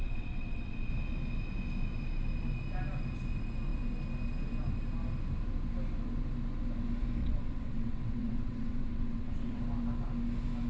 Nangang, Taipei - Blue Line (Taipei Metro)
from Nangang Exhibition Center station to Yongchun, Binaural recordings, Sony PCM D50 + Soundman OKM II
Nangang District, Taipei City, Taiwan, October 2013